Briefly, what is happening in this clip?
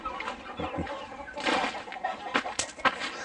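A flock of chickens clucking.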